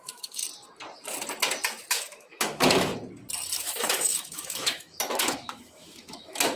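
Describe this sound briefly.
A bunch of keys jangling and knocking against an aluminium gate as it is shut and locked: several sharp metallic knocks.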